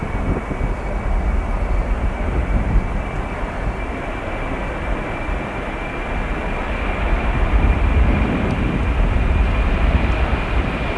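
Boeing 737 jet engines running as the airliner rolls along the runway: a steady rumble with a thin high whine over it, growing louder near the end as the jet comes closer.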